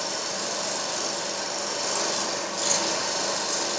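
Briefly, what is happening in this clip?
Steady mechanical whirring drone with hiss, unbroken.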